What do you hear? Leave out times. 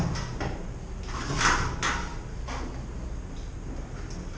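A mountain bike being handled, giving a handful of sharp mechanical clicks and knocks.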